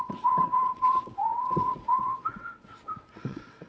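Airedale Terrier puppy whining in a high, thin, whistle-like tone for about three seconds. The whine comes as a string of short pulses, each scooping up at the start, and steps up in pitch near the end. Light clicks and knocks come from the puppies moving in the crate.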